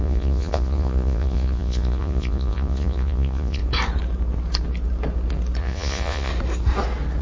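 Close-miked biting and chewing of small crabs in spicy chili sauce, with scattered crunchy clicks of shell. Partway through come wet cracking and tearing sounds as a crab is pulled apart by hand, all over a steady low hum.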